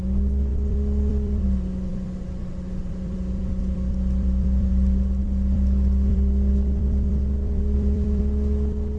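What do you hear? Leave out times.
Inside a carriage of a CAF Class 4000 diesel multiple unit, its underfloor diesel engine drones under power as the train pulls away.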